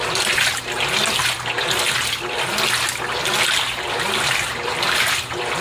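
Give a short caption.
Colormaq 15 kg top-loading washing machine agitating a load of jeans in its rinse water.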